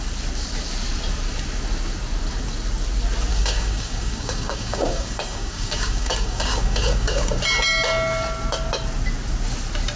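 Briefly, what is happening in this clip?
Stir-frying in a wok: food sizzles steadily while a metal spatula clanks and scrapes against the pan.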